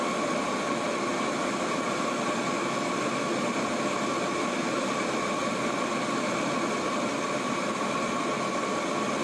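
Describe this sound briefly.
Steady cabin drone of a Lockheed L-188 Electra's Allison 501 turboprop engines and propellers in cruise flight, heard from inside the cabin, with a steady whine over the noise.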